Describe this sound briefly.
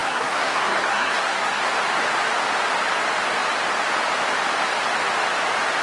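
Steady rush of stream water, an even hiss with no breaks or single events standing out.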